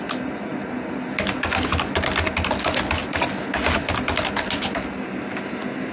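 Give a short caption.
Typing on a computer keyboard, quick runs of keystrokes broken by a few short pauses.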